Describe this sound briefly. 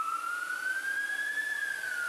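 Emergency vehicle siren in a slow wail.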